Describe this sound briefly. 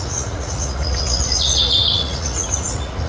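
Birdsong.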